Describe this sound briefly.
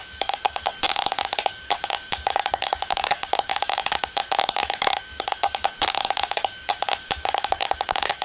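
Software-simulated Geiger counter clicking rapidly and irregularly as it counts radiation from a virtual beta source: a dense, uneven crackle of clicks with short gaps, running throughout.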